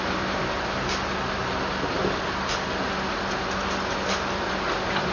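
Diesel engine of a Tigercat log loader running steadily under load as it swings logs, with skidder engines behind it and a few faint clicks.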